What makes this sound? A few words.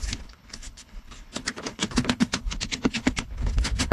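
tapping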